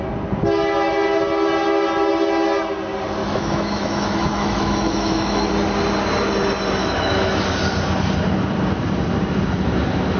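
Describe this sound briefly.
Diesel freight locomotive's air horn sounding six blasts for a grade crossing, each a chord of several notes, the fourth one longest.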